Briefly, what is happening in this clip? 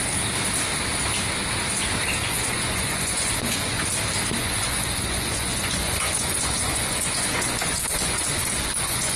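A rain downpour falling steadily on paving and garden plants, with many close drops ticking.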